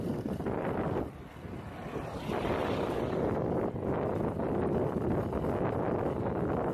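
Wind buffeting the microphone in a steady rush. It dips briefly about a second in and grows louder from about two seconds in.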